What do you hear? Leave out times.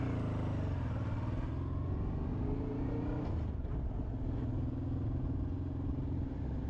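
Motorcycle engine running as the bike pulls away and rides along, a steady hum for most of the time.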